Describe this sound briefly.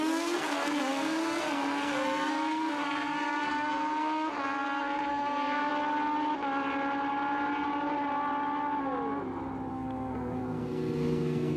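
Drag-racing motorcycle engines held at a steady high rev on the starting line.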